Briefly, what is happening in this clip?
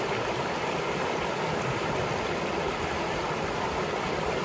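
River water rushing steadily over rocks in a shallow rapid and small waterfall, an even, unbroken rush.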